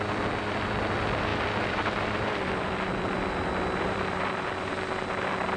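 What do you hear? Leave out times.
Brushless outrunner electric motor (900 kV, on a 3S battery) spinning the propeller of a homemade RC airplane, a steady hum picked up by the onboard camera, with wind rushing over the microphone.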